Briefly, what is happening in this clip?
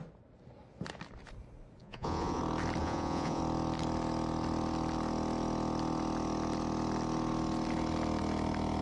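A few clicks.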